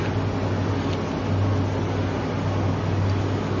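Steady low hum with a faint hiss: room tone, with a faint tick about a second in.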